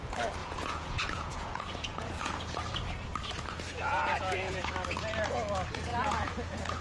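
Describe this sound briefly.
Pickleball paddles hitting plastic balls: many sharp, irregular pocks from this and the surrounding courts, under scattered background voices.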